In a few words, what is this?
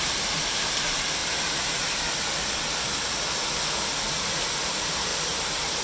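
rushing water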